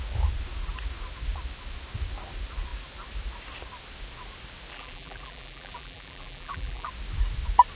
(HYDRO) Single frog vocalizations in a pond
It's mating season and there are lots of frogs in this pond. Managed to isolate one frog croaking, with several others squeaking in the background.
Stereo recording made with JrF d-series hydrophones into a Tascam DR-100mkiii thru Hosa MIT-129 Hi-Z adapter.
croak, field-recording, frogs, frog, pond